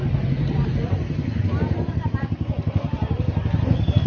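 Small motor scooter engine idling close by, a rapid, steady putter, with faint voices in the background.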